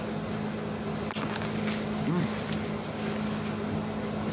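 A woman eating shrimp: a light click about a second in, then a short closed-mouth "mm" murmur as she chews, over a steady low hum in the room.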